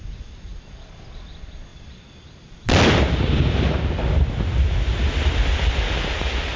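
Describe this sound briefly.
Controlled demolition blast: a TNT charge detonating unexploded cluster bombs buried in a pit.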